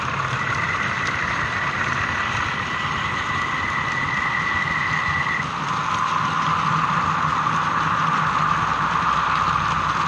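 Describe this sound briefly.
OO gauge model train running along the track with the camera riding on it: a steady running noise of motor and wheels on the rails.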